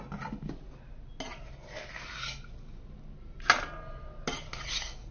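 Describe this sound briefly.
Metal spatula scraping and clinking against steel cookware as a thick, crumbly jaggery-and-flour mixture is scraped out of the pan and pressed flat on a steel plate. There are scattered sharp clinks.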